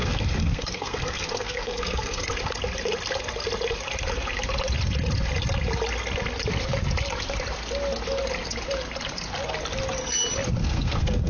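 Water trickling steadily into a small garden pond, with low rumbles on the microphone now and then.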